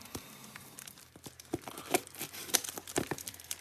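Plastic packing tape on a parcel crinkling and crackling as hands press and pick at it, in irregular sharp crackles that grow louder and more frequent in the second half.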